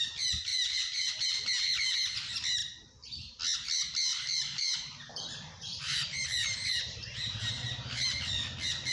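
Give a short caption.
Sun conures squawking shrilly and almost without pause, many rapid harsh calls overlapping.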